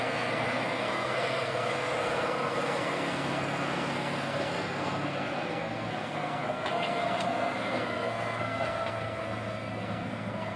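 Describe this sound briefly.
White 4-225 Field Boss tractor's Caterpillar 3208T turbocharged V8 diesel working under load, pulling an 11-shank chisel-plow mulch tiller through cornstalks. The engine runs steadily with a high whine that wavers in pitch.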